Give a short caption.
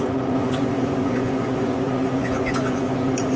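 A steady low hum with faint ticks scattered through it.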